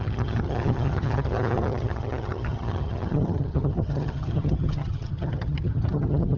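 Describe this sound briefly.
Giant TCX gravel bike on 38 mm WTB Riddler tyres ridden over a rough dirt trail: steady tyre rumble with frequent rattles and knocks as it goes over bumps, and wind on the microphone.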